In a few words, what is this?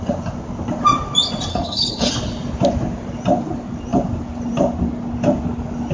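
tram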